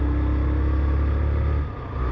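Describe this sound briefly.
A motor vehicle driving: engine and road noise with a strong low rumble and a steady hum.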